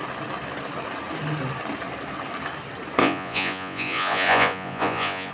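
Metal spatula stirring thick mushroom gravy in a metal kadai over a low sizzle, then loud scrapes and clanks of the spatula against the pan from about three seconds in.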